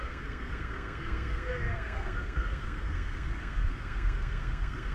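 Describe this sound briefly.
Small single-engine jump plane's engine and propeller droning steadily inside the cabin, with wind noise through the open jump door.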